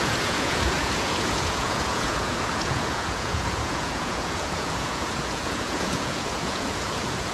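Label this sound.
stream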